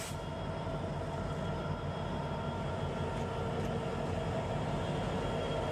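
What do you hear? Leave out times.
Two EMD diesel locomotives, a Union Pacific SD70M and an SD75M, lead an empty coal train past, their engines running steadily.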